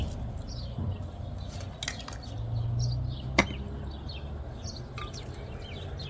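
Small birds chirping over a steady low rumble, with one sharp click a little past halfway.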